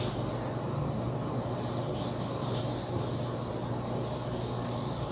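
A cricket chirping steadily: short, high-pitched trills repeating a little more than once a second, over a faint low hum.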